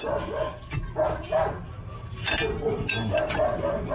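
Several short sharp metallic clinks of hand tools working on a brake caliper, with yelping animal-like calls in the background between them.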